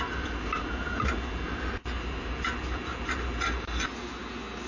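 Light, scattered clicks and taps from handling homemade woodturning tools: wooden handles with metal ferrules and steel shanks knocking together. About six short clicks, spaced irregularly.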